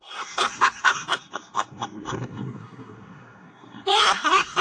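People laughing: a quick run of short bursts of laughter, about four a second, over the first two seconds, and another burst of laughter near the end.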